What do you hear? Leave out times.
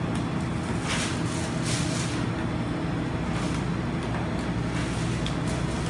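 Metal spatulas scraping, tapping and clicking on the frozen steel plate of a rolled-ice-cream cold pan as the ice cream is spread and scored into a thin sheet. The clicks are scattered and irregular, a dozen or so.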